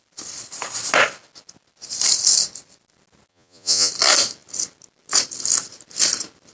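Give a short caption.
Blood pressure cuff being unrolled and wrapped around an upper arm: its Velcro crackling and the fabric rustling in short irregular spells, with a few sharper rips.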